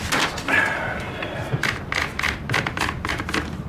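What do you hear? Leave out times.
Manual typewriter being loaded with paper: a rustle of paper.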